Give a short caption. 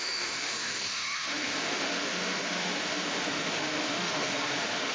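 Cordless drill driving a hole saw through the sheet-steel radiator support.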